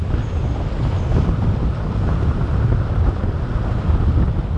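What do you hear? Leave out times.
Wind buffeting the microphone of a camera on a moving car, an uneven low rumble, with the car's road noise underneath.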